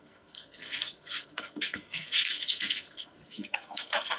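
Light metallic jingling and clicking in irregular bursts, some short and some lasting about half a second, as a dog gets up from lying down and moves about on a hard floor: its collar tags jangling and its claws ticking on the floor.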